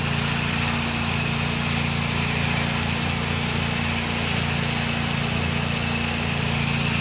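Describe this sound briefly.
Gas-engine pressure washer running steadily at one pitch, with the constant hiss of its wand spraying water onto vinyl house siding.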